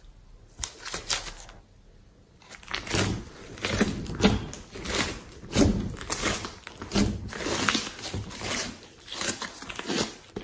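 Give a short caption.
Hands kneading and squeezing thick slime mixed with foam beads (floam): a dense run of small crackles and wet squishes.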